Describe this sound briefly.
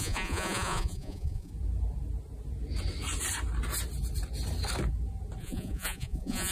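Rubbing and scraping handling noise from a handheld phone camera.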